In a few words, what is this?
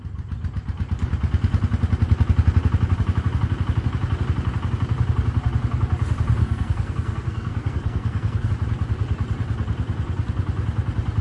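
engine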